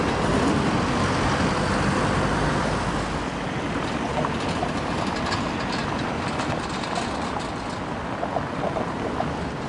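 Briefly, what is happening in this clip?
City street traffic: a steady mix of passing cars and trams.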